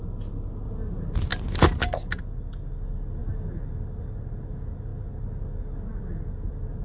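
Low steady rumble of a minivan's engine and cabin noise, heard from inside as the van creeps forward into the wash bay. A brief cluster of sharp clicks and a knock comes about one and a half seconds in.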